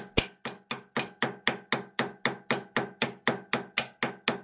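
A hammer tapping quickly and evenly on an old steel axe head fitted to its wooden handle, about four blows a second. Each blow gives a sharp knock with a short metallic ring.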